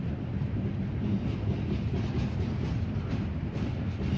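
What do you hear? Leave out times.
CSX mixed freight train's cars rolling past, a steady rumble of steel wheels on the rails with a clickety-clack of wheels over rail joints.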